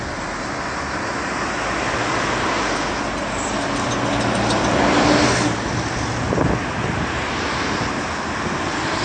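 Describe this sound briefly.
Road traffic on a city street: cars driving past.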